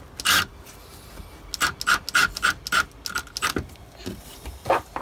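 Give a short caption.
Cordless drill driving small timber screws through a sail track into a timber bed end, with clicks and scrapes of the bit on the screws.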